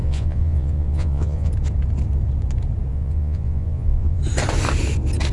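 A steady low rumble with scattered small clicks, and a short stretch of footsteps crunching on gravel about four and a half seconds in.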